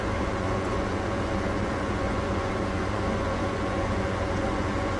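Steady whir of EG4 solar inverter cooling fans with a bit of hum, mixed with an inverter window air conditioner ramping up; the two are about equal in noise but have a different tone. A faint steady whine sits over the even fan noise.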